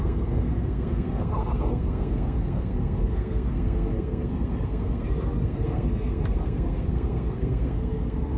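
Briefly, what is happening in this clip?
Airbus A320neo cabin noise while taxiing: the engines running at low taxi power, a steady, even rumble heard from inside the cabin.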